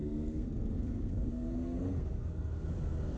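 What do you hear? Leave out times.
Enduro dirt bike engine on a trail ride, repeatedly accelerating.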